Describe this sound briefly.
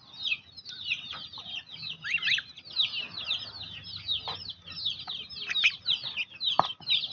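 Goslings about six weeks old peeping nonstop in rapid, high-pitched falling notes while they feed. Scattered sharp clicks come from their bills pecking in the feed and against a metal basin.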